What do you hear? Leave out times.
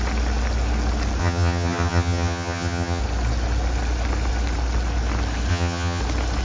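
Pot of turnip greens boiling on a stovetop: steady bubbling over a constant low hum.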